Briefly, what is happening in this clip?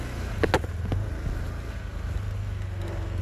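Honda motor scooter running at low speed, with a steady low rumble and a few sharp knocks.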